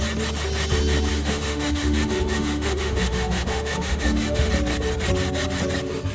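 Coconut flesh being grated by hand on a flat metal grater: a rhythmic rasping of quick, even strokes.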